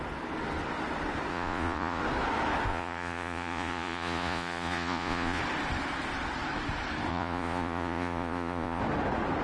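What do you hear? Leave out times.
A car passing on wet road.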